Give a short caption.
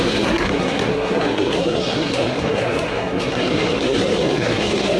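Wind rushing over a helmet-mounted camera's microphone on a fast mountain-bike descent, mixed with the rattle and frequent knocks of the bike and its tyres over a rough dirt trail.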